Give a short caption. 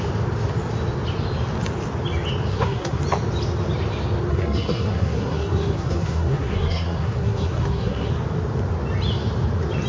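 Steady low buzzing of honeybees in the air around a Warre hive as a package of bees is installed, with scattered short bird chirps throughout.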